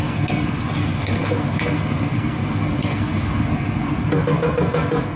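Chopped onions sizzling in a large nonstick pot as they are stirred with a wooden spoon, with scattered light scrapes and clicks. A little under four and a half seconds in comes a quick run of about six sharp knocks.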